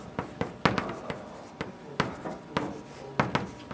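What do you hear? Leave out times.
Chalk writing on a blackboard.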